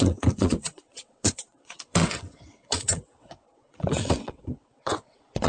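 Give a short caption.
White 3/4 inch PVC pipe lengths being pushed into tees and elbows and handled by hand during a dry fit: irregular plastic clicks, knocks and scraping.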